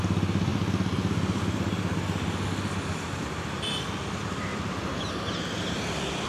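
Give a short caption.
Road traffic.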